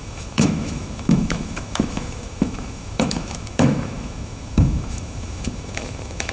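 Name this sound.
footsteps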